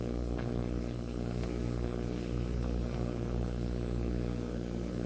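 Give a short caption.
Engine lathe running with a steady hum from its spindle drive while a reamer held in the tailstock is fed into a drilled hole, with a few faint ticks.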